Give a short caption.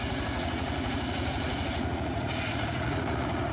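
Engine-driven circular sawmill running steadily with a constant low engine hum as its large blade rips a log lengthwise into boards. The cutting noise changes in pitch and strength as the wood goes through.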